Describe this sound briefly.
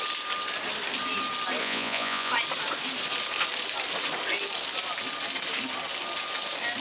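Pan-fried dumplings sizzling steadily in oil in a large frying pan, with background voices.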